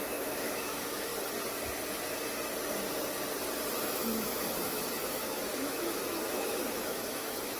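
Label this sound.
hair dryer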